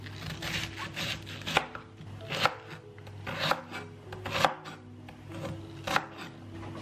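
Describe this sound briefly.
Steel cleaver slicing through a half cabbage onto a wooden chopping board: crisp crunching cuts, each ending in a knock of the blade on the board.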